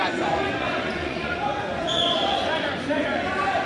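Spectators and coaches talking and calling out around a wrestling mat in a gymnasium, many voices overlapping, with scattered thuds and one brief high squeak about two seconds in.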